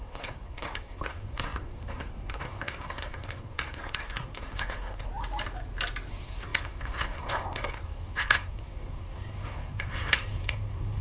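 Hand ratchet with a long extension clicking as screws are turned, faint and irregular, with quick runs of clicks in the middle and again near the end.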